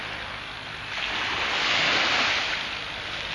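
Small sea waves washing onto a sandy beach, a steady hiss with one wave surging in louder about a second in and dying back about a second later.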